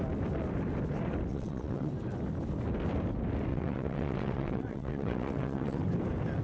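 Wind buffeting the microphone: a steady low rumble that masks the field sounds.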